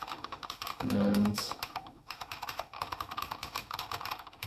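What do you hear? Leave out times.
Buckling-spring switches of a Unicomp Ultra Classic keyboard clicking under rapid typing, each keystroke giving a substantial click.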